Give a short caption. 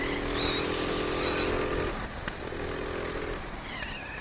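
Four-stroke rental go-kart engine heard from on board.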